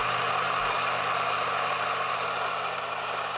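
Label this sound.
coffee grinder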